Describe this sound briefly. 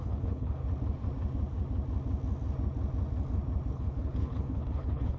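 Kawasaki Vulcan 2000's two-litre V-twin engine running steadily at low revs, an even train of low exhaust pulses with no revving.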